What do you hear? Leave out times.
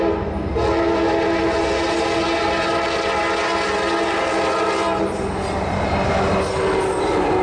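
Locomotive horn of a Norfolk Southern freight's lead EMD SD70M sounding the grade-crossing signal.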